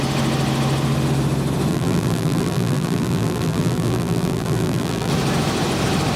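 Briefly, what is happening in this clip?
Helicopter in steady flight, heard from inside the cabin: a continuous engine and rotor drone with a steady low hum that drops out briefly a few times.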